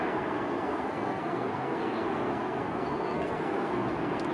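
Steady jet engine noise from an Airbus A350-900 taxiing at low thrust, an even rumble with no change in pitch. A few faint high chirps sound over it.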